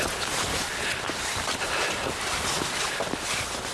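Footsteps of a person walking along an outdoor path, at about two steps a second.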